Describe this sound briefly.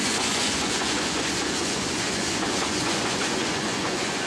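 Freight train of LPG tank cars rolling past, a steady rumble of steel wheels on the rails.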